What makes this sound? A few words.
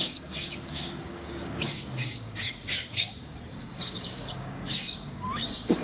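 baby monkey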